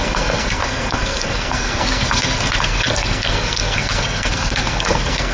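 Dog lapping and chewing soup from a metal bowl: a run of irregular wet smacks and clicks.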